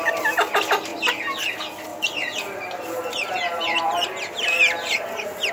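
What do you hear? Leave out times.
Young chickens peeping and clucking as they feed on maggots, many short falling peeps over lower clucks, with scattered sharp taps of beaks pecking in the clay dish.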